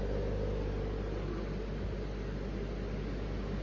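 Doosan 30 kVA diesel generator running steadily under load from an inductive load bank, a constant engine drone. A small click near the end.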